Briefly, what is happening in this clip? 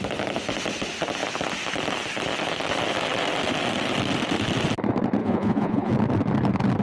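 Fireworks bursting in a dense barrage: a continuous run of bangs, pops and crackling.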